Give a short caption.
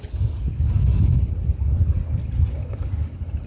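Low, gusting rumble of wind buffeting the microphone.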